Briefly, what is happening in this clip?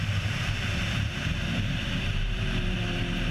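Race car engine running hard on a track lap, its note rising and falling as it accelerates and backs off, over a steady rushing noise.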